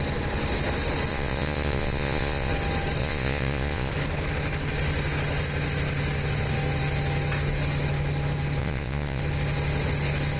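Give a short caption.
Diesel railcar running along the line, heard from inside the passenger cabin: a steady, loud engine drone with rail and running noise underneath.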